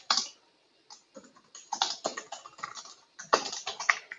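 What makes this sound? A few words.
keyboard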